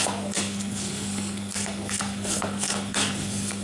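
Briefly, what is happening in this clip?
A deck of tarot cards being shuffled by hand: many short, irregular card rustles and taps, over a faint steady low hum.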